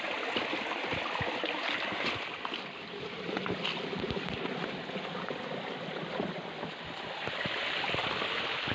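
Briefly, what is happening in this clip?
A small stream running, with footsteps and brushing through dry bamboo leaves and undergrowth that give many irregular crackles and snaps.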